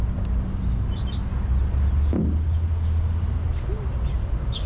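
Birds chirping in quick runs over a steady low rumble, with a single thump a little over two seconds in.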